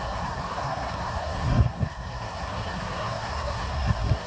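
Hurricane wind buffeting the microphone: a heavy, fluttering low rumble over a steady rushing hiss, with a strong gust a little under two seconds in.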